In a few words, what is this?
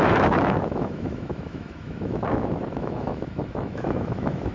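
wind noise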